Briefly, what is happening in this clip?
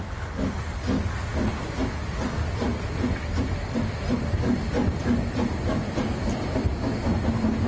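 HSB steam locomotive 99 7234-0, a metre-gauge 2-10-2 tank engine, pulling away.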